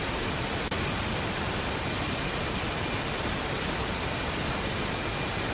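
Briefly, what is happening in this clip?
Steady loud hiss of analog video static, the white noise of a snowy, signal-less picture, with a few faint steady high whistles through it. It starts and stops abruptly.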